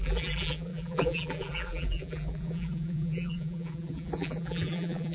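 Quail in a coop: faint, short calls and movement in the litter over a steady low hum, with two sharp knocks, one about a second in and one near the end.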